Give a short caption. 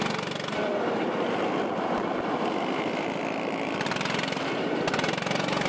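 Go-kart engines running hard around a track, a steady loud drone whose pitch rises and falls with the throttle.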